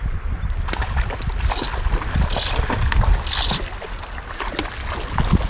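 Wind buffeting the microphone over the running water of a shallow, rocky stream, with three brief high-pitched squeaks a second or so apart about halfway through.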